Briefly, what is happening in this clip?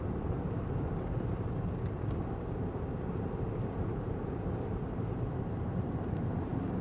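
Steady road and engine noise inside a moving car's cabin.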